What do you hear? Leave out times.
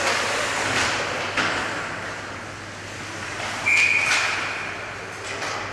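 Ice hockey play with scattered clacks of sticks and puck.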